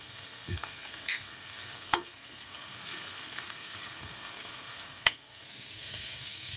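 Chopped fenugreek leaves, spring onion and green chillies sizzling in oil in a stainless steel pan while a metal spoon stirs them, with a few sharp clicks of the spoon against the pan. The sizzle grows louder near the end.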